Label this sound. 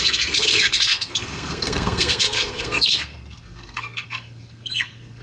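budgie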